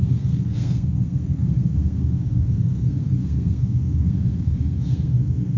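Low, steady room hum with a faint high whine, and two soft, brief swishes, about a second in and near the end, from a paintbrush stroking metallic paint onto a plastic egg.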